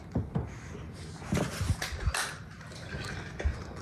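A few faint, irregular soft knocks and rustles of someone moving about and handling the phone.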